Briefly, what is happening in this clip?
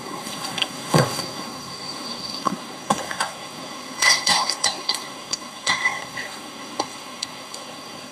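A spoon clinking against a ceramic mug while tea with milk is stirred: scattered sharp clinks.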